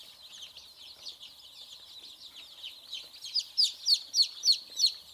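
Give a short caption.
A brood of Dong Tao chicks peeping.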